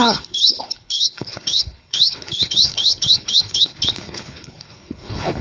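A quick run of short, high, rising chirps, about three to four a second, stopping about three and a half seconds in.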